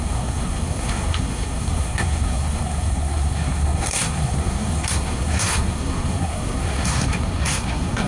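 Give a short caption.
Hand tool clicking and ticking as a bolt is driven into a chainsaw's plastic housing.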